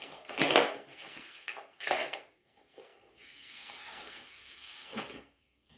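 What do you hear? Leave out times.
A sponge rubbed over freshly hung wallpaper on a wall in irregular strokes, some louder than others, wiping the strip down and pressing it flat.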